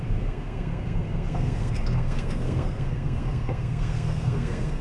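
John Deere tractor's engine running steadily under way, a continuous low rumble as heard from inside the cab.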